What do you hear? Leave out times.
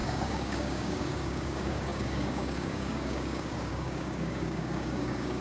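ATV engines running steadily.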